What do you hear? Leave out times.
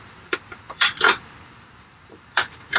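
A small clear acetate treat box being folded and pressed together by hand: about six sharp plastic clicks and crackles, spaced irregularly.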